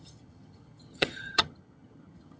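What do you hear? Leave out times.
Fingertips tapping and pressing a small piece of polymer clay on a plastic transparency sheet over a desk.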